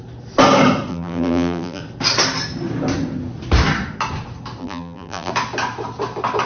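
A sharp knock about half a second in and another near four seconds, then a metal spoon stirring a drink in a tall glass, clinking quickly against the sides toward the end.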